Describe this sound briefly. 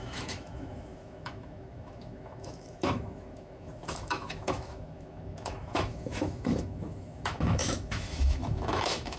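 Screwdriver backing screws out of a BenQ HT2050 projector's plastic housing, with scattered clicks, taps and knocks of plastic as the case is handled.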